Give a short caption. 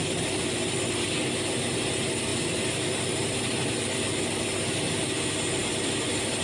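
Factory machinery running steadily: a constant drone with several held tones over an even hiss.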